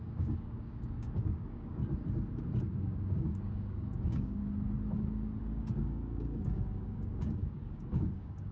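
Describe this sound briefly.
BMW M6 driving.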